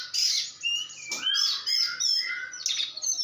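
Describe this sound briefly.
Caged brown-chested jungle flycatcher singing back against another caged flycatcher, a tledekan gunung: fast, busy runs of high chirps and whistled notes, almost without a break.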